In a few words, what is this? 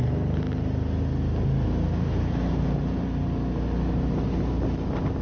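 jet boat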